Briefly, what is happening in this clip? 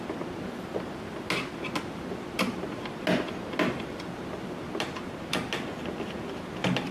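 Small screwdriver undoing the screws of a laptop's heatsink.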